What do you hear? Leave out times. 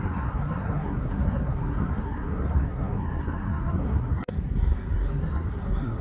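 Car driving on a road: a steady rumble of tyre and road noise, heaviest in the low end.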